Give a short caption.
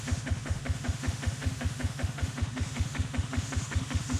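Single-cylinder diesel engine of a two-wheel walking tractor idling.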